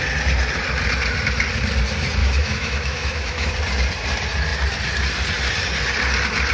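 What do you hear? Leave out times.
Battery-powered Plarail toy shinkansen trains, an E4 Max and an E7, running on plastic track.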